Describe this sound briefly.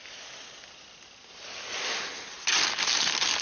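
Clear plastic bags of styrene model-kit sprues rustling as they are handled.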